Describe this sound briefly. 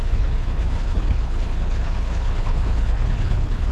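A car driving on city streets.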